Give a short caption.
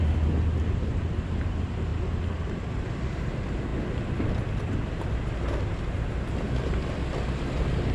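Heavy traffic heard from a slow-moving Honda Beat scooter: a steady low rumble of nearby truck diesel engines and the scooter's engine, with road noise, swelling and easing as trucks pass close.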